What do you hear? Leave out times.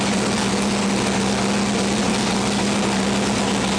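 A 1972 L88 427 big-block Chevrolet V8 with a solid-roller cam runs on an engine dyno.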